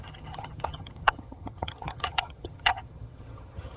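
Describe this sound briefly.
Footsteps crunching through dry leaf litter and twigs: an irregular run of crackles and snaps.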